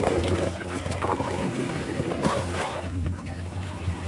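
Water trickling and splashing, over a steady low hum.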